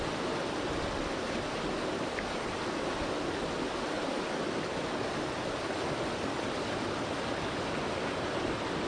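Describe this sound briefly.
Shallow mountain river rushing steadily over boulders in small rapids.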